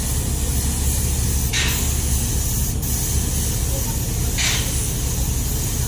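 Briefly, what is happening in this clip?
Paint spray gun hissing steadily as it coats a steel ship hull.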